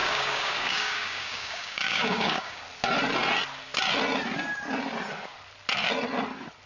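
Beaten eggs sizzling in hot oil in a large wok, with a metal spatula scraping the pan. The loud hiss fades off and comes back abruptly several times.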